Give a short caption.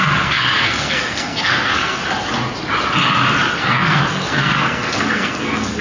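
A Shih Tzu and a mixed-breed dog play-fighting, with a quick string of short barks and yaps.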